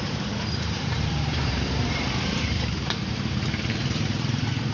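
Small engine idling steadily, a little louder from about a second in.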